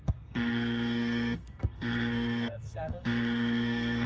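A buzzer sounds three times, each blast steady in pitch and cutting on and off abruptly: about a second long, then a shorter one, then another second-long blast. A sharp knock comes just before the first blast, and another falls between the first two.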